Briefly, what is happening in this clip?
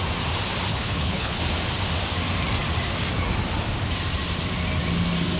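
A steady, even rain-like rushing noise, part of an ambient soundtrack, with faint low held tones beneath it.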